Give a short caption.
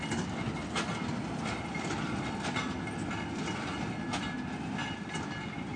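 Claas Quadrant 2200 large square baler working behind a Fendt 818 tractor: the tractor engine running under a dense, loud clatter from the baler's mechanism.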